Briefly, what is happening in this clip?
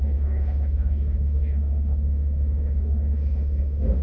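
BMW E36 320i 24-valve straight-six idling steadily while the car waits at a hill-climb start line, heard from inside the cabin.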